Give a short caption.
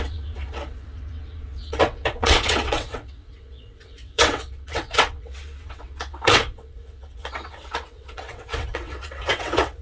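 Metal hand tools, pliers among them, clicking, knocking and rattling as they are handled and sorted in an open plastic toolbox. The sounds come as irregular sharp knocks and short clattering runs with gaps between.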